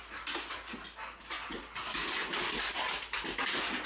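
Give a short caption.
Boxer and pit bull puppy play-fighting: a quick, irregular run of dog scuffles and paw scrabbles on a hardwood floor.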